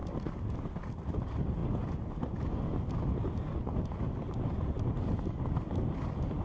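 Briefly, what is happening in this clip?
Heavy wind buffeting the microphone of a camera carried on a galloping horse, over the irregular drumming of hooves from the herd running on a dirt track.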